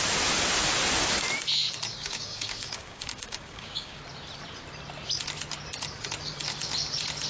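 A hiss of TV-style static for about the first second and a half, the sound of a VHS glitch transition. After it comes a quieter stretch of outdoor ambience broken by many irregular sharp clicks and a few faint chirps.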